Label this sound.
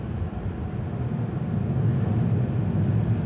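car wash blower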